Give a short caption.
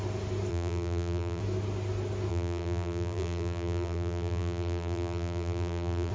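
Puri deep-frying in hot coconut oil in a pan, under a steady low hum.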